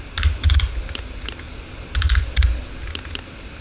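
Computer keyboard keystrokes and mouse clicks: about ten short sharp clicks, bunched in two groups, one starting just under half a second in and one around two seconds in.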